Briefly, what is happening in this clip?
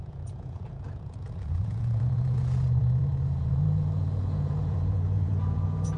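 Vehicle engine and road rumble heard from inside the cab while driving in traffic.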